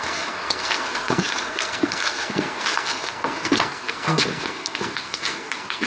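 Footsteps walking, with irregular scuffs and knocks and one sharper knock about four seconds in.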